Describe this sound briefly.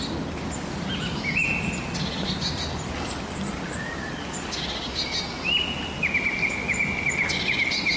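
Birds singing over a steady outdoor hiss: scattered chirps and several fast trills of repeated notes.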